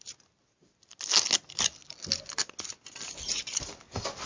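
Foil wrapper of a Kinder Surprise egg being peeled off and crinkled: a run of irregular crackling and tearing that starts about a second in.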